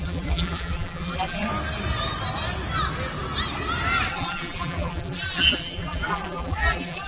Soundscapes > Other
2025 OCT-Kids Football- london holland park saturday
it was recorded in Holland Park in London in October 2025. it was one fine day.
2025, field-recording, football, hollandpark, kids, london, october, saturday, shouting, soccer